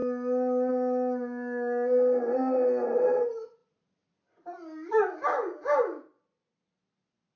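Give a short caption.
A Saint Bernard howling.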